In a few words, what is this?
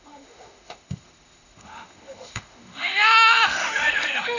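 whistle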